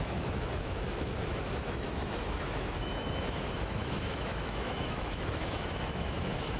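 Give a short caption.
Freight train of autorack cars rolling past on steel rails: a steady rumble of wheels with faint high wheel squeals coming and going.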